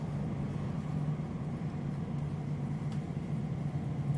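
Class 345 Elizabeth line train running through a tunnel, heard from inside the carriage: a steady rumble with a constant low hum.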